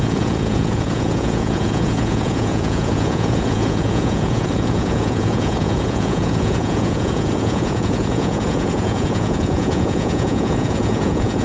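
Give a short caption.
Helicopter in flight, its rotor and engine running steadily, heard up close from a camera mounted on the outside of the airframe. A low hum and a thin high whine hold steady over the noise.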